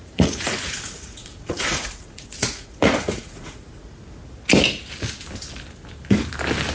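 Buffalo T24400 chunky-heeled platform boots stepping on a tile floor and onto squashed burgers and fries: sharp heel knocks on the tiles, each followed by a soft squish of food underfoot. There are about six uneven steps, and the loudest comes about four and a half seconds in.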